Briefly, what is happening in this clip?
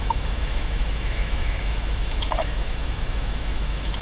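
Computer mouse button clicks.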